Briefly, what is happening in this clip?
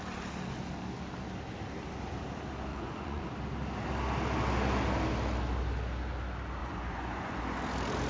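Roadside traffic.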